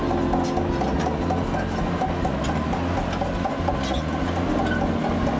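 Diesel engine of a Caterpillar 349E L hydraulic excavator running steadily, with a fast regular pulse through it.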